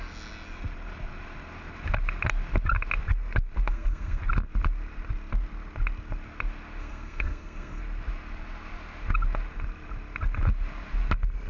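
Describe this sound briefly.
Dirt bike engine running under throttle while riding over sand, with heavy wind buffeting on a helmet-mounted camera.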